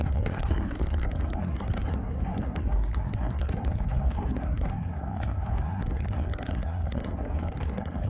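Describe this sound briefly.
Loud, steady rumble of wind buffeting an action camera's microphone on a road bike at racing speed, mixed with tyre noise on paved and brick road.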